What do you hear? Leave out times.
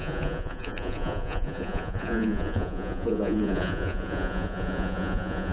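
A steady low rumble under muffled voices.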